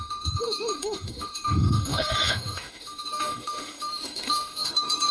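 A herd of goats on the move: goats bleating, once near the start and again about one and a half seconds in, over the ringing clink of small livestock bells.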